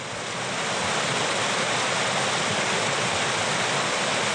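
Small waterfall on a rocky stream: water rushing steadily over the rocks into a pool, growing louder over the first second and then holding steady.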